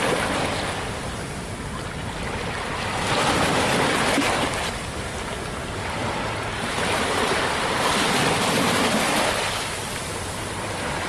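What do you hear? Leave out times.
Ocean surf.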